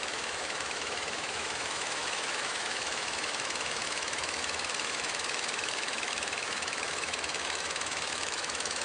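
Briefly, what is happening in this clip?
Fishing boat engines running steadily under an even hiss of breaking surf.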